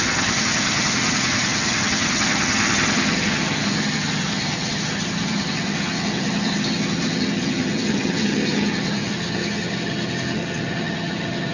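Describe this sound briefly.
Classic car engine idling steadily.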